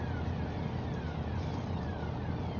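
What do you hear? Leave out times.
Steady low drone of ship diesel engines as a container ship and its tug manoeuvre in to dock.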